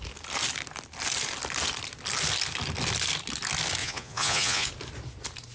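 Plastic toys being moved by hand across a surface, making about six short rustling, scraping bursts with brief pauses between them.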